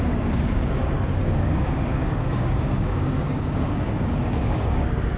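Canvas-covered military trucks running in convoy: steady, dense engine and road noise.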